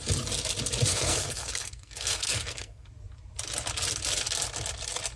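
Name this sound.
packaging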